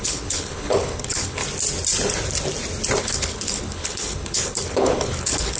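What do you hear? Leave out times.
Grated apple frying in ghee, stirred with a silicone spatula in a nonstick pan.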